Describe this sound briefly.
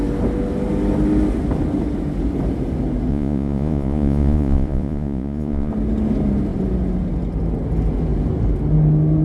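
Porsche Boxster S flat-six with a modified exhaust, driven hard.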